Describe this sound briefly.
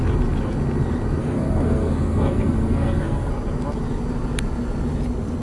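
Volkswagen Golf VII GTI's turbocharged 2.0-litre four-cylinder heard from inside the cabin under acceleration, its note rising slowly.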